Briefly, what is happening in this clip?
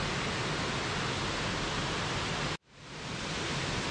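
Waterfall and cascading mountain-stream water making a steady, loud rushing noise.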